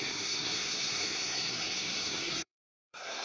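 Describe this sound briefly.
Handheld hair dryer blowing steadily at close range.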